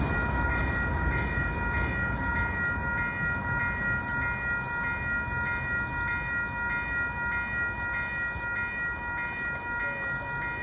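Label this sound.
freight train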